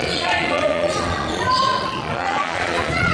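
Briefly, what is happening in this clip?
A basketball bouncing on a hardwood sports-hall floor during live play, under a steady mix of players' and spectators' voices and shouts. Everything echoes in the large hall.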